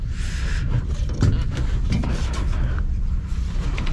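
Thin copper capillary tube of a freezestat being pulled out along a fan-coil's finned coil, giving short scraping and rustling noises over a steady low hum.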